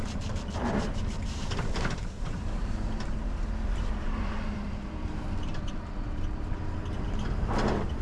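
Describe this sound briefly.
Diesel engine and road noise inside the cab of a Dennis Eagle Elite refuse truck on the move.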